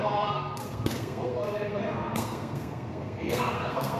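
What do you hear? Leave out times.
Jianzi shuttlecock kicked back and forth: repeated sharp taps at uneven intervals, echoing in a large tiled covered space, over people talking and calling out.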